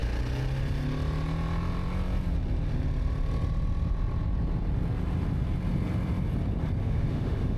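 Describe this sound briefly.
BMW G 310 R's single-cylinder engine running under way.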